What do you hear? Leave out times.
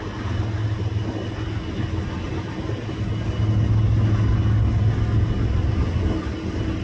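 Norfolk Southern diesel-electric locomotive passing at the head of an intermodal freight train, its engine running with a loud low drone and a steady hum.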